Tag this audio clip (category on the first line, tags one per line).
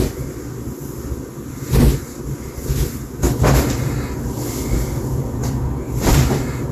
Sound effects > Objects / House appliances
Phone-recording
cloth
foley
swoosh